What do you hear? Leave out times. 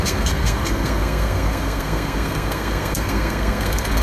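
Small metal clicks and taps of precision screwdrivers and tools on an iPhone 7 Plus's screws and internal parts as it is taken apart, coming irregularly over a steady low hum.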